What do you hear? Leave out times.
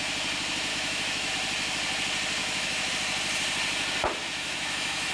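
Band sawmill running steadily, its blade cutting through a mango-wood plank with an even, hiss-like noise.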